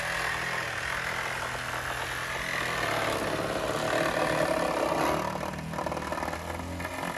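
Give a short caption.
Reciprocating saw cutting through the car body's sheet-metal rocker panel and floor, a steady motor running with the blade rasting through metal.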